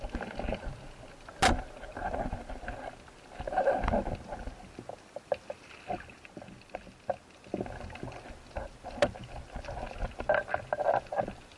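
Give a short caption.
Speargun firing underwater.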